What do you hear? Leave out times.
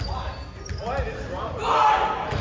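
Volleyballs being hit and bouncing on a hardwood gym floor: irregular sharp slaps scattered throughout, echoing in a large hall.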